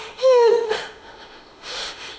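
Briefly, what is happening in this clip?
A person gasping and breathing heavily, with three short falling vocal sounds.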